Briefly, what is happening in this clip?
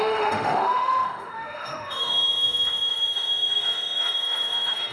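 Basketball being dribbled on a wooden sports-hall floor amid voices calling out, all echoing in the large hall.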